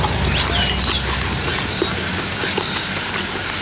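Soft chewing and small mouth clicks of someone eating, with an insect chirping in short high-pitched pulses about once a second behind it.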